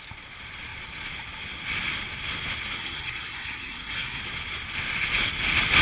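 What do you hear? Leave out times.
Motorbike riding along a rough rural road and gravel track.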